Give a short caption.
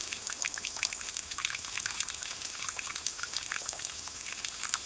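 Water falling into a full metal basin and spilling over into a puddle: a steady splashing trickle made of many small, quick splashes.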